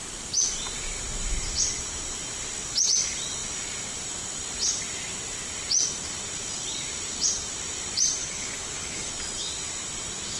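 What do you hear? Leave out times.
Woodland ambience: a steady high-pitched insect drone.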